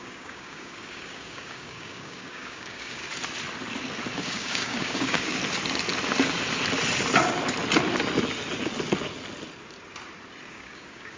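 Mountain bikes rolling down a dirt forest trail and passing close by: the rush of tyres on the ground swells, is loudest for a few seconds with sharp clicks and rattles, then fades away.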